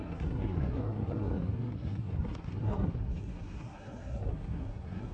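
Wind buffeting the microphone on a fast mountain bike descent, with tyres rolling over gravel and loose rocks and irregular knocks and rattles from the bike.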